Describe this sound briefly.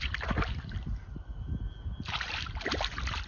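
Water sloshing and lapping against a kayak hull in two short spells, over a steady low rumble.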